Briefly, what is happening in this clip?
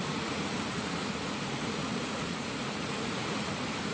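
Rushing water of a small woodland stream: a steady, loud roar that shifts abruptly in tone a few times.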